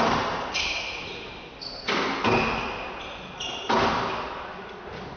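Squash rally: the ball is struck by rackets and smacks against the court walls, a sharp hit roughly every one and a half seconds, each ringing on in the court's echo. Short squeaks of shoes on the court floor come between the hits.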